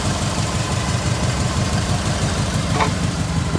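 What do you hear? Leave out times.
Subaru EJ25 2.5-litre flat-four boxer engine idling steadily through an unequal-length header and a straight-through muffler, giving a low, even pulsing exhaust note.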